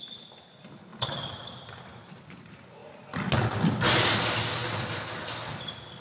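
A football being kicked and bouncing on a sports hall floor, with a loud impact about three and a half seconds in that echoes and fades over the next couple of seconds.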